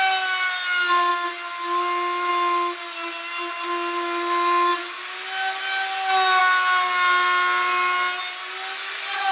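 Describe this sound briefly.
Milwaukee plunge router running at full speed with a steady high whine, milling the cast-iron and steel sole of a block plane.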